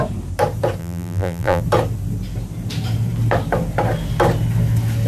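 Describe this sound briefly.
Wooden spatula stirring a thick tomato-and-spice mixture in a granite-coated nonstick frying pan: irregular soft clicks and scrapes of the spatula against the pan, over a low steady hum.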